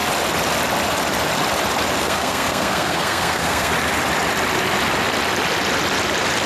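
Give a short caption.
River water rushing steadily over a shallow, stony bed, an even unbroken sound.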